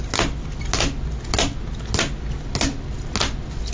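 Hard plastic card holders clicking against each other as the cards are swapped through the stack: a steady series of sharp clicks, a little under two a second.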